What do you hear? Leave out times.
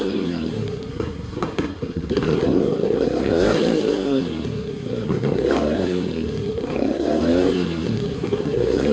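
Single-cylinder engine of a Yamaha New Vixion fitted with a flame-spitting exhaust, revved over and over.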